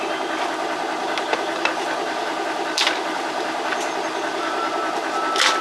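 A small motor running steadily, a hum with a hiss over it, with two sharp clicks, one about halfway through and one near the end.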